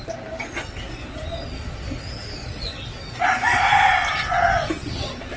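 A rooster crowing once, a single drawn-out call of about a second and a half, beginning a little past the middle.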